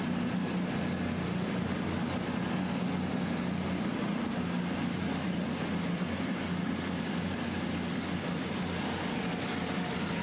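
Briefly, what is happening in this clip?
A train running close by, with a loud, steady deep drone whose low tones step up and down.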